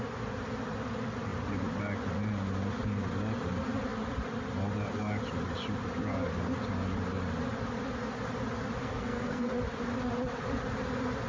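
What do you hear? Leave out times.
A swarm of honey bees buzzing steadily over wet extracted wax comb and cappings as they clean up the leftover honey. The many-bee hum swells and fades a little.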